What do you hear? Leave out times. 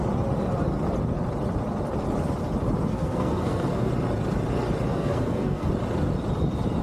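Steady rumble of a motorcycle ride, engine and wind noise on the camera.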